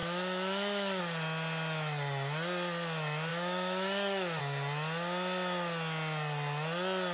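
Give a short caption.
Stihl two-stroke chainsaw idling.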